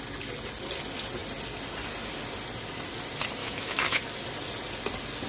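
Kitchen tap running steadily into a stainless steel sink, with a couple of short handling noises about three and three and a half seconds in.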